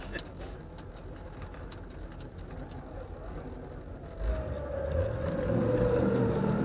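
Off-road 4x4's engine idling low, then revving up hard about halfway through and held at high revs under load, with a whine that slowly sinks in pitch, as the stuck vehicle spins its wheels trying to dig out of the mud.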